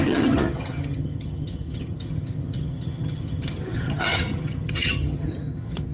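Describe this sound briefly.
Copper tube flaring tool being worked by hand.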